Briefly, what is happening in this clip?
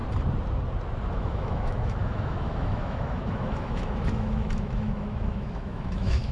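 Steady street traffic noise with wind rumbling on the microphone of a moving bicycle.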